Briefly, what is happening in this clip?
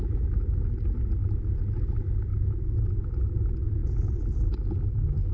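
Steady low rumble of wind buffeting the microphone of a camera on a moving bicycle, with the road noise of passing cars mixed in.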